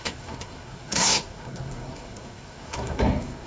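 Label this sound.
adhesive tape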